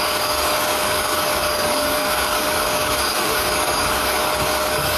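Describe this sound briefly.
Vacuum hose and nozzle run over car floor carpet.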